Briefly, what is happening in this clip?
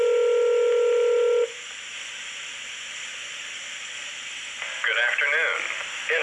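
A cordless phone call heard through a scanner's speaker: a quick run of keypad dialing tones, a short higher beep.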